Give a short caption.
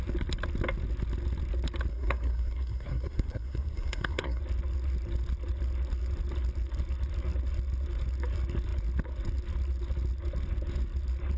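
Steady wind buffeting on the microphone of a camera moving fast along a forest track, with rough rumbling noise.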